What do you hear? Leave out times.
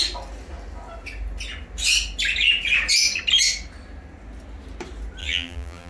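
Caged budgerigars chirping and squawking in many short, separate calls.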